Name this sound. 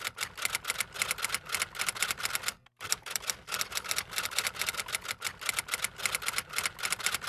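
typing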